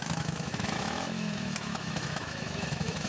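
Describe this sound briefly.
Honda trials motorcycle engine running at low revs under throttle.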